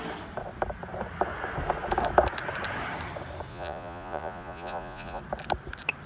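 Clatter of junk and trash being handled and moved: many irregular small knocks and clicks, with a louder stretch of scraping and rustling about two to three seconds in, ending in one sharp knock.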